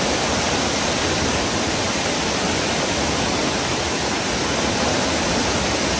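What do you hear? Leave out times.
Small waterfall cascading down rock steps close by: a steady, even rush of falling and splashing water.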